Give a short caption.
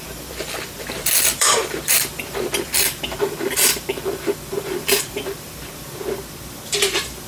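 Mouth sounds of a man tasting white wine: a series of short wet smacks and clicks as he works the wine around his mouth.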